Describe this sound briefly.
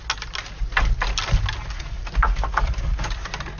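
Bamboo poles and slats knocking and clattering against each other as they are handled, laid in place and lashed together, with scattered sharp clicks and crackles. The knocks come irregularly, in thicker clusters a few times.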